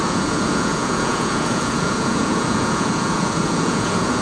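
High-pressure drain jetter running steadily, jetting water through its hose and turbo drill nozzle to clear a blocked house rainwater downpipe: an even, unbroken noise with no clear pitch.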